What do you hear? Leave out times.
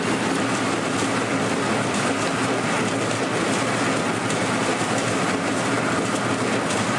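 Seed potato cutting machine and conveyor running with a steady, loud mechanical clatter as cut potato pieces tumble down onto the belt.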